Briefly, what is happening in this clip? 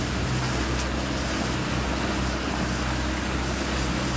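Outboard motor running steadily as the boat moves at trolling speed, with the rush of water from the wake.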